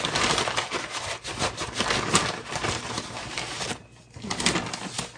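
Plastic bag of powdered sugar crinkling and rustling as a cup of sugar is scooped out of it, a quick crackle that goes quiet about four seconds in, with a little more rustling after.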